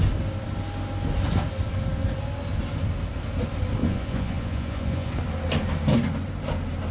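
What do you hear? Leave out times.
Diesel engines of a backhoe loader and an excavator running steadily, with several sharp knocks and clanks.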